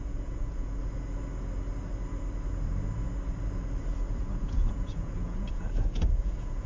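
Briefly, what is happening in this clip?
Off-road 4x4 engine idling steadily.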